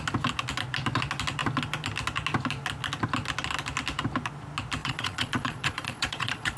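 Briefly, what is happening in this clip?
Dareu Z82 mechanical keyboard with Dareu Blue Sky V2 switches and round keycaps being typed on fast and without pause: a dense, steady stream of keystroke clacks.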